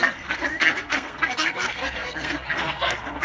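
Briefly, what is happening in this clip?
A large flock of mallard ducks quacking and chattering all at once, a dense, continuous din of overlapping calls.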